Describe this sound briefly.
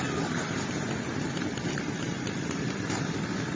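Trials motorcycle engine running at low, uneven revs as the bike climbs a steep dirt slope, with small blips of throttle.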